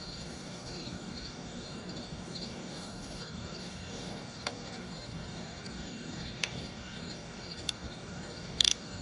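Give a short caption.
Outdoor night ambience by the water: a steady background hiss with a fast, evenly repeating high-pitched chirping throughout.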